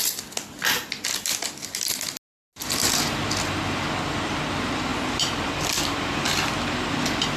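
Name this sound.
plastic wrapper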